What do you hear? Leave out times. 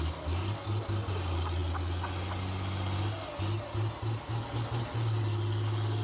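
Heavy 4x4 army-style cargo truck's diesel engine running under load as the truck crawls through soft sand and mud, revving up and easing off in long swells.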